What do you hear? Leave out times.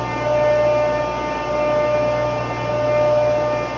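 Steady machinery hum from running plant-room equipment, with a strong low drone and several steady higher tones.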